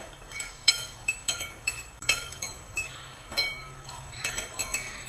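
Metal spoon and fork clinking against a ceramic plate as fried noodles are scooped up: a quick, irregular run of sharp, ringing clinks, starting about half a second in.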